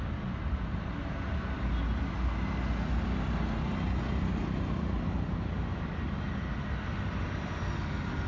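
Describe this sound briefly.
Steady city road traffic: cars, auto-rickshaws and motorcycles passing on a wide multi-lane road, their engines and tyres blending into a continuous noise.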